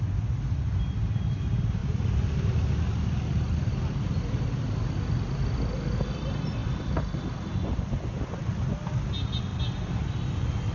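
Dense scooter and car traffic heard from the back of a motorbike: a steady low rumble of small motorbike engines and road noise as the traffic moves off.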